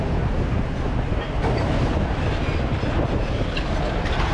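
Busy restaurant kitchen noise: a loud, steady low rumble with light clicks and clatter of plates and metal.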